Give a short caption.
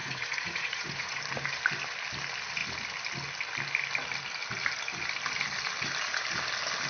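Marinated chicken sizzling and crackling as it goes into hot oil and ghee in a frying pan, growing louder as more pieces are added.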